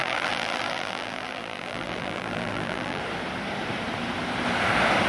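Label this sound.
ocean waves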